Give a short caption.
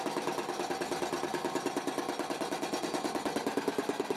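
Cricket bat knocking-in machine.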